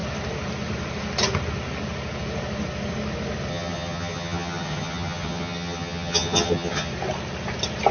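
Curd-and-rice dough balls deep-frying in hot oil in a steel kadhai: a steady sizzle with sharp pops and spits, one about 1.2 s in and a cluster of them near the end.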